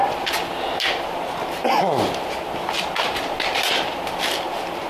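Footsteps on a concrete floor with scattered sharp knocks and clunks as a wheel and tire are handled, and one short falling squeak about two seconds in.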